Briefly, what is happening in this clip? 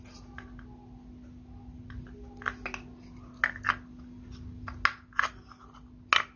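Crisp bites and crunching chews of raw food close to the microphone.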